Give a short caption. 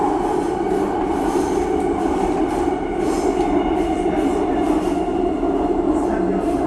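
Subway train running steadily along the tracks: a continuous low rumble with a steady droning hum and occasional light clicks.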